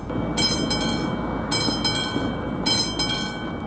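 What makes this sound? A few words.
crossing bell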